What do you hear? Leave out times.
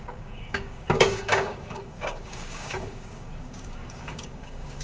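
Irregular sharp metallic clinks and taps of a wrench and steel air-line fittings as a replacement air dryer is fitted under a truck chassis, over a steady low background noise.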